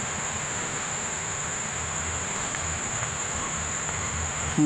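Steady high-pitched chirring of insects in the undergrowth, with a man's short vocal sound near the end.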